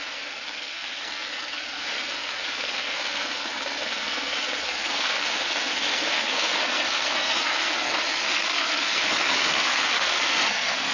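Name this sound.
helicopter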